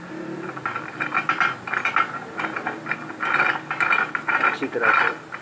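Homemade steel drill vise's threaded lead screw being wound by its cross-bar handle: metal-on-metal scraping and clicking in repeated bursts as the screw turns in its nut.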